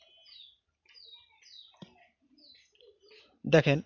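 A small bird chirping faintly in the background: short notes sliding downward, in quick runs of two or three, several times.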